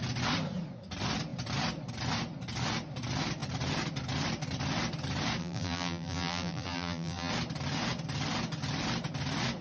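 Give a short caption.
Supercharged drag-boat engine with a blower and injector hat, idling in the pits.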